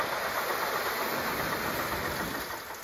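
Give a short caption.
Crawler bulldozer's diesel engine running under load as it pushes snow with its blade, with the clatter of its steel tracks.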